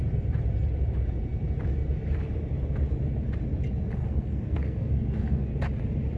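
Steady low outdoor rumble, with faint footsteps on loose dirt about once a second as the person filming walks.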